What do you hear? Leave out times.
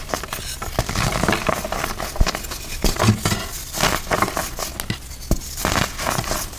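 Cup-shaped blocks of compressed baking soda being squeezed and crumbled by hand.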